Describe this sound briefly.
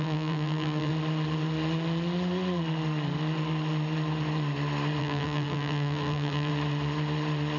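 Quadcopter's electric motors and propellers buzzing steadily in flight, heard up close from the camera mounted on the craft.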